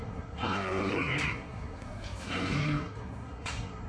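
Two guttural, voice-like grunts, each under a second long and about a second apart, over a low steady hum, with a sharp click near the end.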